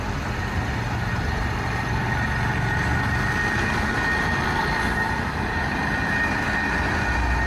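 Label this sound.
truck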